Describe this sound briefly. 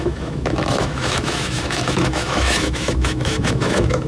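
Heavy cardstock paper petals rustling and crinkling as hands press and handle them, with scattered sharp taps and clicks.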